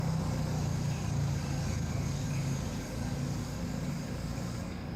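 Outdoor garden ambience: a low steady rumble with a thin high insect whine, and a few faint high chirps about two seconds in.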